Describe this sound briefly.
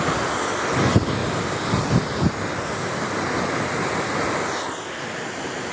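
Dyson hair dryer blowing steadily on hair.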